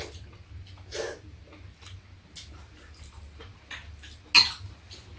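A few short eating noises from people having soup: slurps and light clicks of metal spoons in bowls, the loudest near the end, over a low steady hum.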